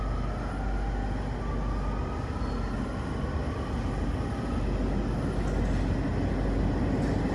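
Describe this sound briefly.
Rome Metro train heard from inside the car as it gets under way: the electric traction motors whine in slowly rising tones over a low rumble, and the running noise grows steadily louder.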